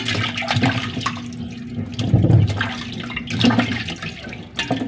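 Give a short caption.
Water sloshing and splashing as peeled cassava roots are rubbed and rinsed by hand in a stainless steel bowl of water, with occasional knocks of the roots against the bowl.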